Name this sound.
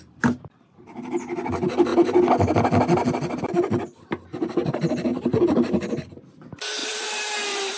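angle grinder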